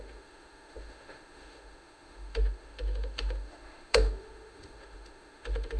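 Typing on a computer keyboard: irregular, scattered key clicks with dull thumps under them, and one sharper, louder click about three and a half seconds in.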